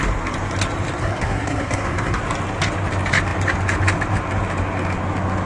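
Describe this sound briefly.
Model diesel locomotive running on a tinplate layout track.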